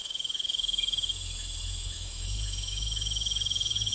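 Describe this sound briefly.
Ambient insect chorus.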